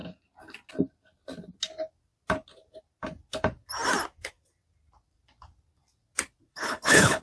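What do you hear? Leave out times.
Scattered knocks and clicks of hardware being handled as an air filter regulator unit is mounted on a wall.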